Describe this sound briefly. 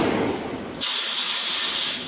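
Pneumatic plastic egg sealing machine releasing compressed air.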